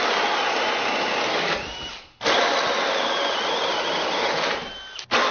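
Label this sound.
power drill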